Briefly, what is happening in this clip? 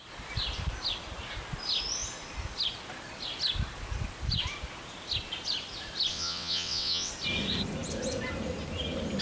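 Wetland birds calling.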